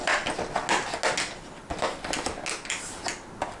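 Cardboard door of a chocolate advent calendar being picked at and pried open by fingers: a string of irregular small clicks and crackles of paperboard, about two or three a second.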